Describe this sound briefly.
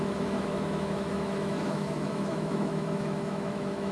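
Concrete mixer truck engine running steadily, a constant drone with several steady tones and a small shift in its low end a couple of times.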